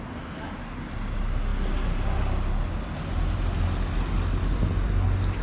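A car driving past close by, its engine and tyre rumble growing louder about half a second in and holding.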